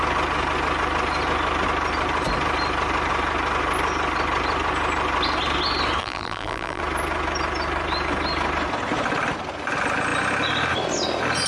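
Small electric motor and gears of a handmade toy tractor running with a steady rattling drone as the tractor drives. The sound drops briefly about nine and a half seconds in.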